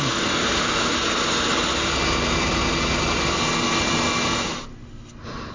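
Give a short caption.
Milling machine end mill cutting heat-treated 4140 steel on a rotary table, a steady cutting noise.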